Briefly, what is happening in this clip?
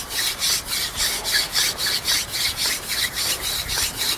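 Hand drill.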